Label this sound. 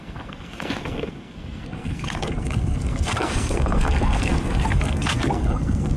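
wind noise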